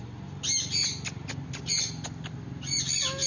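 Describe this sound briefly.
Parrots squawking: a long run of short, sharp, high-pitched calls, often several in quick succession.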